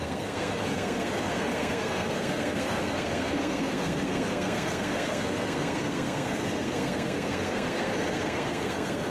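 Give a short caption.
Union Pacific freight train of covered hopper cars rolling past at speed.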